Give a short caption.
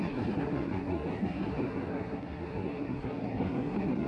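Freight train cars passing close by: a loud, steady rumble of steel wheels on rail with rhythmic clickety-clack as the wheels cross rail joints.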